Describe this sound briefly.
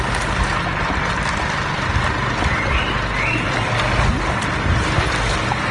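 Shallow sea water washing and lapping at the foot of a concrete boat ramp.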